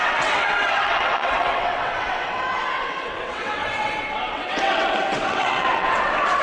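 Sounds of indoor futsal play: the ball being kicked and struck on the court, with players calling out to one another.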